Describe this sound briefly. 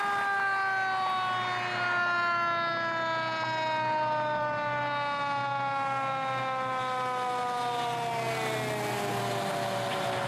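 Fire engine's siren approaching.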